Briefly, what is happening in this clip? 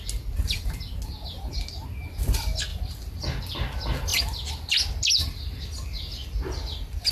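Barn swallows chirping and twittering at their nest.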